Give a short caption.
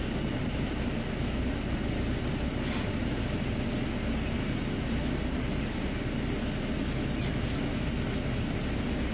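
A vehicle engine idling with a steady low rumble, heard from inside the car, with a couple of faint clicks.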